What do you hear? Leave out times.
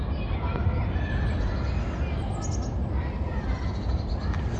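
Outdoor background ambience: a steady low rumble with faint bird chirps scattered through it.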